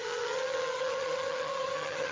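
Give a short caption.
FPV racing quadcopter's brushless motors and propellers whining in flight: a steady high hum whose pitch wavers slightly.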